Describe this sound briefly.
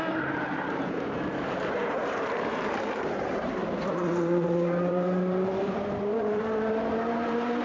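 Several high-performance car engines running on a race circuit at once, overlapping, their pitch climbing under acceleration and dropping back at gear changes, again and again.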